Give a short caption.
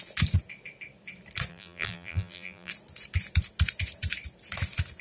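Slime being stretched, folded and pressed down on a countertop by hand: sticky clicking and crackling with soft thumps each time it hits the counter, again and again.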